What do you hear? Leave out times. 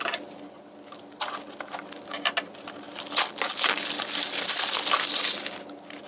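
Foil and plastic blind-bag packaging being torn open and crinkled by hand, along with a small cardboard box being opened, in several long stretches of rustling with short quiet gaps between.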